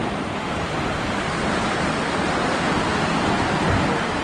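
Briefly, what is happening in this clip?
Small sea waves breaking and washing up onto a sandy beach, a steady surf wash.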